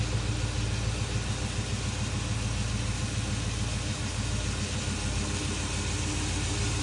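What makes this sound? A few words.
truck engine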